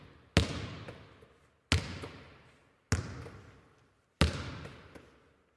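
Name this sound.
basketball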